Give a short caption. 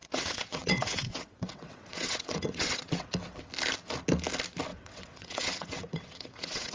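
Slime being squeezed and kneaded by hand, giving a fast run of loud crackling, popping clicks.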